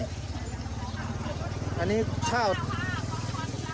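A small engine running steadily at idle, a low, even hum that continues throughout.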